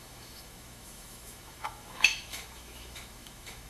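Handling noise from a studio monitor's amplifier plate assembly being turned over in the hands: a few light clicks and knocks, two small knocks about two seconds in, the second the louder, over quiet room tone.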